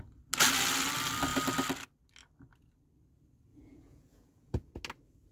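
Power drill spinning a 9/32-inch socket on an extension to back out a trim bolt, running for about a second and a half with a whine that rises slightly then holds steady. A few sharp clicks follow near the end.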